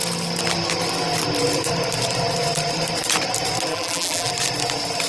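Bubble wrap and plastic packaging crinkling and crackling as a parcel is handled and unwrapped, with irregular sharp clicks throughout. Near the end a cat meows, the call falling in pitch.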